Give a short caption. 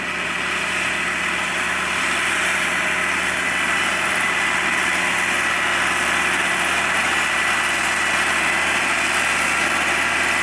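MTZ-82 tractor's four-cylinder D-240 diesel, freshly overhauled, running under load as it tows a loaded two-axle trailer of clay uphill through mud.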